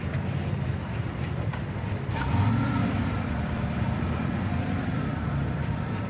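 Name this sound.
car engine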